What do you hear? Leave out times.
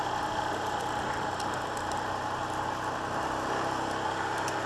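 2018 Yamaha Kodiak 450 ATV's single-cylinder engine running steadily as the quad is ridden along.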